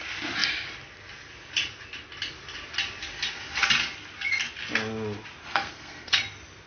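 Hard plastic toy auto rickshaw pushed by hand over cardboard and board, its wheels and body scraping and clicking in irregular knocks.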